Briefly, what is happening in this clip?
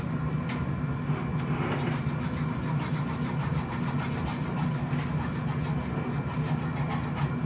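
Steady roar and hum of the glass shop's furnace running throughout, under a steel blowpipe being rolled along the glassblower's bench arms.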